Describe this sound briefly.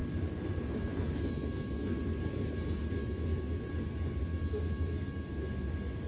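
A long freight train of covered hopper cars rolling steadily past, a continuous low rumble of wheels on rail with a steady high tone above it.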